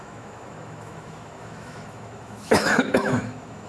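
A man coughing: quiet room tone, then two quick coughs close together about three seconds in.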